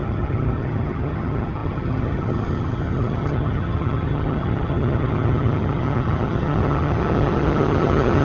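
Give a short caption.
Class 43 HST diesel power car pulling out, a steady low engine rumble that grows louder as it passes.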